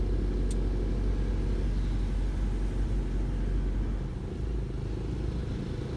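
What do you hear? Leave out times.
Steady low road and engine rumble of a moving car, heard from inside the cabin.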